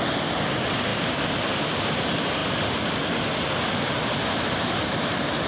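Fast-moving floodwater rushing and churning in a torrent over a wall and steps: a steady, loud rush of water.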